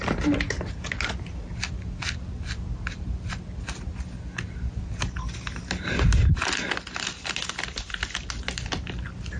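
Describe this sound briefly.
Domestic cat eating chopped carrot and dried shiitake topped with bonito flakes: faint chewing and crunching with many small clicks.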